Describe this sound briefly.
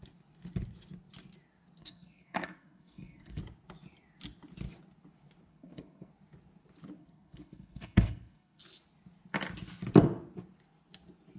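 Screwdriver working the float-bowl screws out of a Suzuki LT185 carburetor, with scattered clicks and knocks as metal parts and hand tools are handled and set down on the workbench. A steady low hum runs underneath.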